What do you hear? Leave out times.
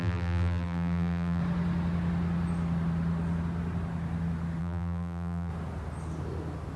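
A motor vehicle's engine running with traffic noise.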